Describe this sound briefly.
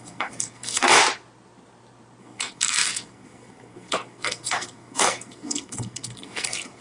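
Trading-card pack wrappers being torn open and crinkled in short, irregular bursts.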